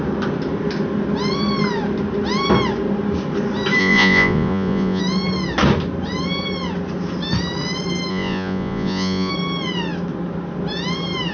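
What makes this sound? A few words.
kitten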